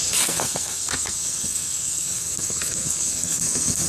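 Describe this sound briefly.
Footsteps on leaf-strewn ground, with scattered light clicks and knocks, over a steady high insect hum.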